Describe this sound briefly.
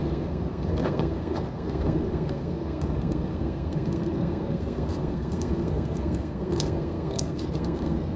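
Garlic cloves being peeled by hand on a plastic cutting board: papery skins crackling and scattered small clicks as cloves are set down.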